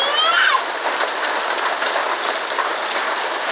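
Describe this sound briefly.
Steady rain falling on a muddy yard and puddles, an even hiss with scattered drop ticks.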